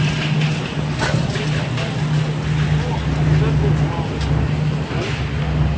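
A steady low mechanical hum with rumble beneath it, like an engine running nearby, fading out near the end.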